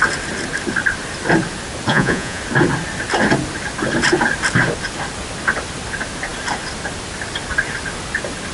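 Fishing reel clicking faintly and irregularly while a hooked redfish pulls against the bent rod; the clicks come thick for about five seconds, then thin out.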